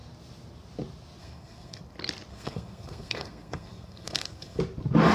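Slime being stretched, folded and pressed by hand, making scattered sticky clicks and crackling pops, with a longer, louder squish near the end.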